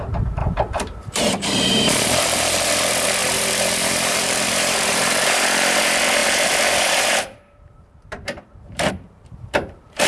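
Cordless power driver driving a screw into the cabin's bottom log. One long run of about six seconds cuts off suddenly, then comes a string of short trigger bursts as the screw is snugged down.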